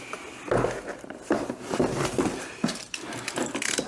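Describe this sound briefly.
Cardboard parts box being handled and opened, with rustling and scraping of the packaging and scattered knocks on the workbench.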